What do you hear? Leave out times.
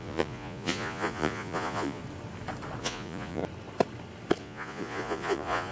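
Sharp, scattered pops of a softball smacking into leather fielding gloves and a catcher's mitt, mixed with cleats scuffing on infield dirt.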